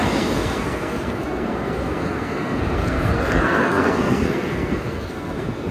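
City street noise: a steady traffic rumble, with one vehicle passing and swelling loudest about three and a half seconds in.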